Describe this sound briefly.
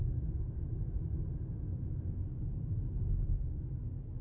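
Steady low road and engine noise inside a moving car's cabin, with a faint voice briefly in the background.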